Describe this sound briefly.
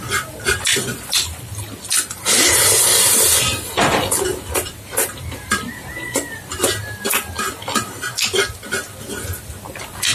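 Close-up eating by hand: wet chewing and lip-smacking clicks, with fingers scraping and tapping on a steel plate.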